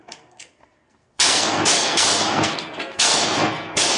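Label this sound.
gunshot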